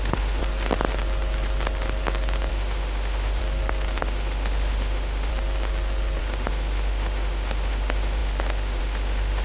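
Background noise of an old film soundtrack: steady hiss and low hum, with scattered faint clicks and crackles.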